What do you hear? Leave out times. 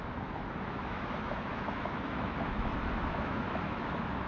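Steady rush and rumble of jet airliner engines at taxi idle.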